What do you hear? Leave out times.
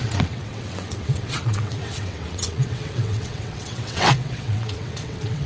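Small knife slicing through a handful of bottle gourd leaves held in the hand, giving short crisp cuts at irregular intervals.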